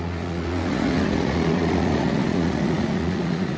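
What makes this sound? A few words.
race car engine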